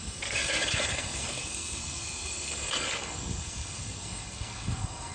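Two short hisses of compressed air from the shop's air line: one lasting under a second about half a second in, a briefer one about three seconds in. A steady low rumble runs underneath.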